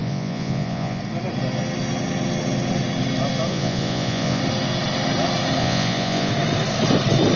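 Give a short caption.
Small gasoline engine of a motorised drift trike running at steady speeds.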